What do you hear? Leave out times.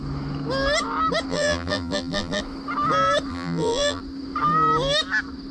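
Canada geese honking and clucking, a quick, irregular run of calls with several overlapping.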